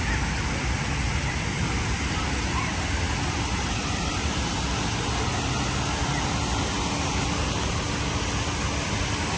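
Steady hiss of rain and water spilling down the fountain tower onto wet pavement, with a faint steady engine hum through the middle.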